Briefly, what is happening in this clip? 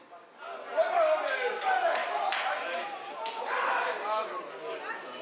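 Several voices shouting and talking over each other at a small football ground.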